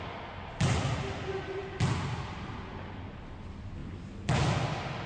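A wallyball in play: three sharp slaps of the ball, about a second in, at two seconds and near the end. Each rings briefly off the walls of the enclosed court.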